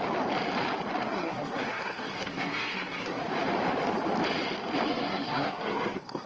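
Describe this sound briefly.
Skis scraping and hissing over packed snow during a downhill run, with wind rushing over the microphone.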